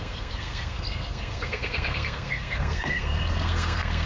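Pond frogs croaking in short trains of rapid pulses, a few times, with birds chirping briefly in the background.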